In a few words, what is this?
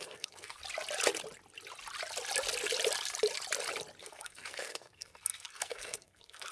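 water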